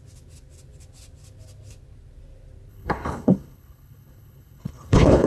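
Flour-dredged goby fish being tossed in a stainless steel bowl: a faint soft patter at first, then two short bursts of the fish shifting and knocking against the bowl, about three and a half and five and a half seconds in, the second louder.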